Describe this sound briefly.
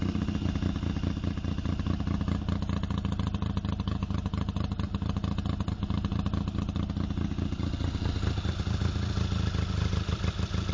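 Triumph parallel-twin engine of a 1964 Triton cafe racer running just after a one-kick cold start, chokes on, through open-chamber Dunstall reverse-megaphone mufflers. It settles to an uneven fast idle.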